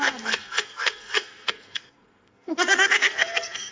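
A man's high-pitched laughter in quick, repeated bursts, breaking off for about half a second some two seconds in and then starting again.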